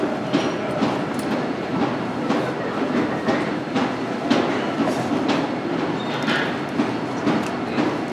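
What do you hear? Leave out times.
Echoing racquetball court: scattered sharp ball and racquet impacts off the walls, with indistinct voices.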